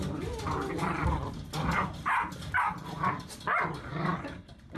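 Puppies play-fighting, giving a string of short, sharp yips and barks; the loudest come in quick succession about two to four seconds in.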